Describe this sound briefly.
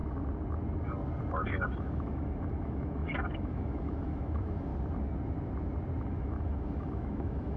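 Steady road noise inside a car cruising on a rain-wet freeway: a continuous low rumble with tyre noise from the wet pavement.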